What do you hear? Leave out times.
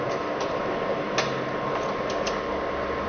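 Light plastic clicks as a disc is set into a Dell desktop computer's open optical drive tray and the tray is closed.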